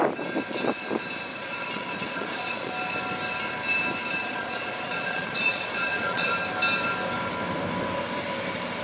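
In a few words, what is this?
train horn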